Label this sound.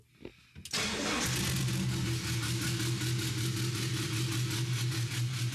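car engine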